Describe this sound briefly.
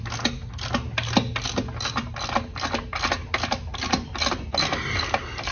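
Hand ratchet clicking in quick runs as it turns the bolts fastening a Mopar A833 four-speed transmission to the bellhousing.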